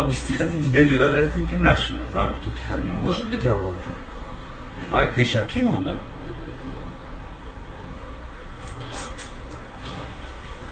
berlin, walterhöferstraße: zentralklinik emil von behring, raucherbereich - the city, the country & me: emil von behring hospital, smoking area
phoning man
the city, the country & me: september 6, 2012
Walterhöferstraße, Berlin, Germany, 6 September 2012, 12:45